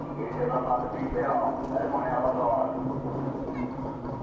:jaramanah: :street vendor III: - four